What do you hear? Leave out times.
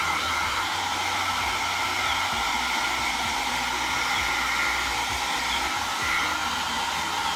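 Handheld hair dryer running steadily: a constant rush of air with a high motor whine.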